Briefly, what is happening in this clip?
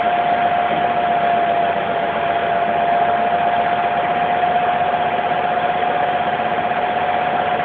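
Cargo truck engine idling steadily under a wash of noise.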